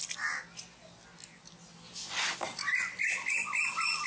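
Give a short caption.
A bird calling.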